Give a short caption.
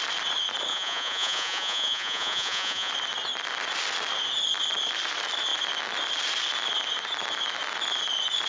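Consumer fireworks going off in quick succession: dense crackling and pops, with a steady high whistle running through the whole stretch.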